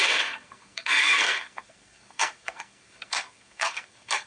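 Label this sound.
toy motor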